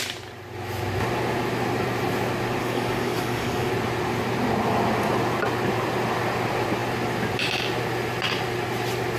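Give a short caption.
Sharp metal clanks and taps from a pry bar and tools working apart the aluminium case halves of a Subaru EJ255 engine block.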